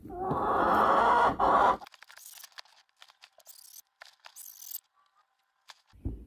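A hen scratching and shuffling in the wood-shaving bedding of a nest box as she settles to lay: a loud scratchy rustle for about two seconds, then lighter scattered rustles and clicks. A soft low thump comes near the end.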